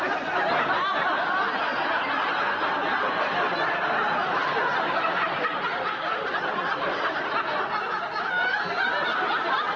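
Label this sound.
audience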